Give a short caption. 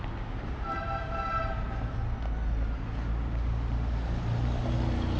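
Downtown street traffic with a strong steady low rumble.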